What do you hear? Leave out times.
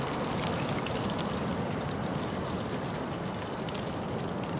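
Outdoor city street ambience.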